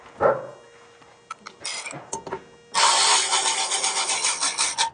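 Cordless electric ratchet driving a Torx bolt into the helix of a snowmobile secondary clutch: a motor whir with a fine fast pulse that starts about three seconds in, runs about two seconds and stops abruptly as the bolt seats. A few light metal clinks of tool handling come before it.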